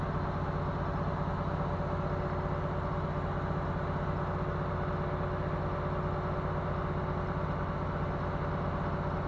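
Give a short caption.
Air compressor converted from a Star 200 truck engine, driven from a tractor's power take-off, running steadily while it pumps air into the receiver tank.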